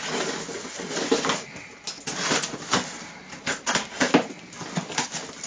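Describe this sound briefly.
A cardboard shipping box being turned over, handled and opened: a string of knocks, scrapes and rustles on the cardboard.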